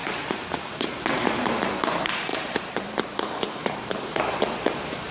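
Rapid, regular ticking: about four or five sharp clicks a second, which stop shortly before the end.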